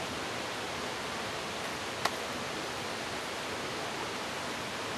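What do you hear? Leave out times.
Steady, even rushing background noise of an outdoor forest camp.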